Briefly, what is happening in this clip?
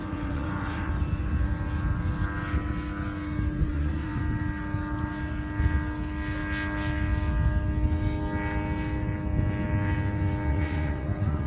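Engine and propeller of a 1:2.5-scale RC Jodel Robin towplane running steadily at constant pitch under load as it tows a scale glider aloft.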